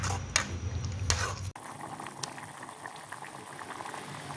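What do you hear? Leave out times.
A pot of bamboo-shoot and pork-bone soup heating on the burner.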